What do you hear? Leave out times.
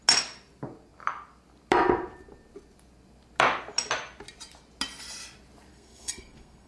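A stone garlic mortar set down on a wooden cutting board and minced garlic moved into it with a cleaver: a string of separate knocks and clicks.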